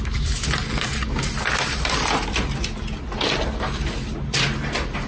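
Paper sewing pattern and cotton fabric being handled on a table: a series of short, irregular paper rustles as the pattern is lifted and moved, the loudest a little before the end.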